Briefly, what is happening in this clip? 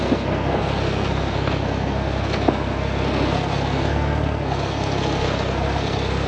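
1983 Mercedes Unimog U1700L's diesel engine running at low revs as the truck creeps forward and a wheel rolls into a hole dug in the sand to level the truck. The engine gets louder.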